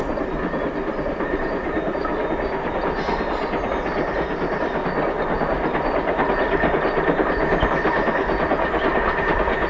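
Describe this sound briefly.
GWR 14xx-class steam tank engine hauling an autocoach as it approaches on a curve. Its running sound grows slowly louder, with a steady high-pitched ring over it.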